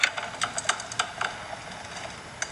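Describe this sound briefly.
Rocking office chair creaking as it rocks.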